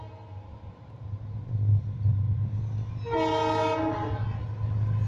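Indian Railways diesel locomotive approaching, its engine rumble growing louder. About three seconds in it sounds its air horn once, a chord of several steady notes lasting about a second.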